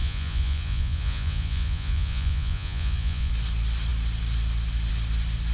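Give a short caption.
RIB tender boat's motor running steadily under way, with water rushing past and wind buffeting the microphone.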